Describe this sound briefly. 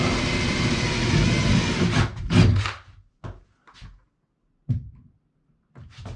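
Cordless drill with a 5/16-inch bit boring holes through a wooden mounting board on the wall.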